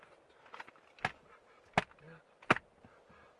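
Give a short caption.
A hollow plastic bottle smacking down onto a squishy toy frog on a leather car seat: about five sharp hits at uneven intervals, with a few softer knocks between them.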